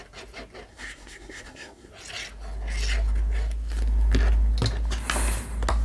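Fingers rubbing quickly back and forth over paper and card, pressing a freshly glued fold flat. This is followed by paper handling, with a few sharp taps and a brief hiss near the end.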